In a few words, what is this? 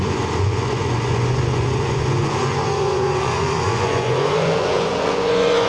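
race car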